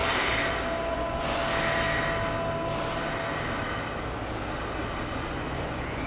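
Heavy nasal breathing close to the microphone, long hissing breaths in and out about every one and a half seconds, over the steady hum of a Kintetsu 2800 series electric train standing at the platform.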